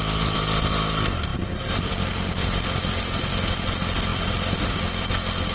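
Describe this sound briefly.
BMW F800GT's parallel-twin engine breathing through an AC Schnitzer Stealth aftermarket end silencer, heard from the rider's position while underway: a steady running note that steps up and down in pitch several times with gear changes and throttle.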